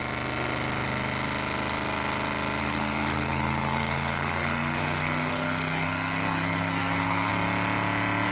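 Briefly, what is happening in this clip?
Lifted 1984 Dodge pickup's 440 big-block V8 doing a burnout on 44-inch Boggers mud tires, the rear tires spinning in place.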